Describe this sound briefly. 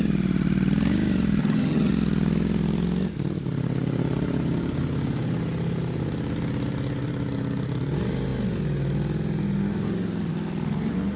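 Ducati Streetfighter V4S's 1103 cc V4 engine running as the bike pulls away and rides off, the revs rising and falling a few times.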